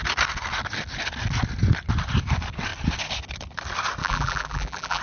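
Hand sanding with 80-grit sandpaper, rubbed back and forth over old silicone sealant residue on a fibreglass deck-plate mount. It makes a quick run of scratchy strokes.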